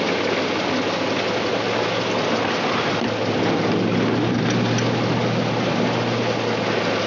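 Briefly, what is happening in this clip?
A stuck car's engine idling with a low steady hum under a continuous rushing noise.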